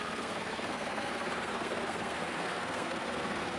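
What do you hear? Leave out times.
Black Hawk military helicopter flying in low to land, its rotors and turbine engines running loudly and steadily.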